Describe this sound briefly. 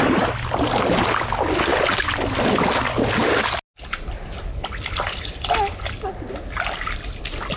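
A person wading through shin-deep floodwater, each stride a sloshing splash at an even walking pace.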